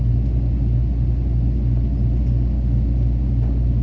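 Steady low electrical hum, a constant drone with a ladder of evenly spaced low tones, with a few faint ticks from a marker writing on a whiteboard.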